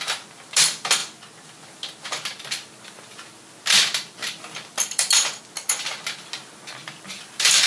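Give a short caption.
Metal wrench clicking and knocking against a brass flare nut and valve as the nut is tightened onto a copper line: scattered sharp clicks at irregular spacing.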